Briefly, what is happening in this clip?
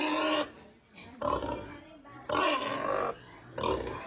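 Weaned piglets squealing and grunting.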